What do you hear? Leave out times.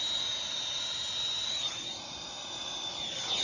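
Air-acetylene torch (Turbo Torch on a B-tank) burning with a steady hiss while it heats a copper fitting for soldering. A thin high whistle holds throughout, and the hiss slowly wavers in tone.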